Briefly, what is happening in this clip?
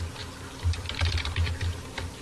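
Computer keyboard being typed on in quick bursts of keystrokes, with short pauses between the bursts.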